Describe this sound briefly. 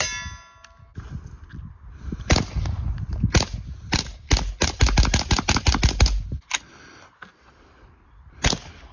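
Suppressed Taurus TX22 Compact .22 LR pistol firing shot after shot at an uneven pace.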